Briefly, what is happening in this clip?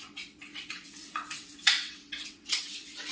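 Irregular short clicks and rustles of a laptop RAM module being handled and swapped in its single SO-DIMM slot, over a faint steady hum.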